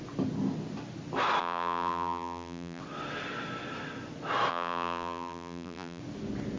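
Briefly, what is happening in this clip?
A distraught man breathing heavily and sniffling.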